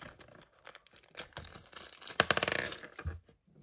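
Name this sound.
packaging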